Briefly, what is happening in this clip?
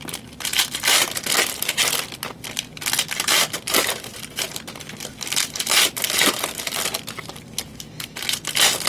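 2023 Prizm football trading cards being handled and flicked through one by one, card sliding against card in a run of short, irregular rustling strokes.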